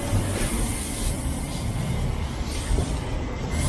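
Steady hiss of a soft-wash spray wand, fed by a 12-volt pump, misting cleaning solution onto a brick wall.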